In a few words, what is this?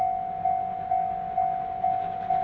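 train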